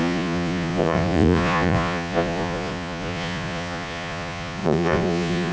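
A wooden spoon stirring onions and ground spices frying in oil in a non-stick wok: a steady sizzle, with the spoon knocking against the pan several times, twice in quick pairs. The spices are frying down into a masala base.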